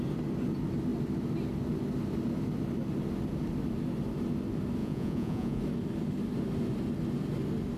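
Steady, loud rumble of a Boeing 737-500's CFM56-3 turbofan engines heard inside the passenger cabin as the airliner rolls along the runway for takeoff.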